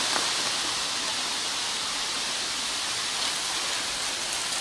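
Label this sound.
ambient noise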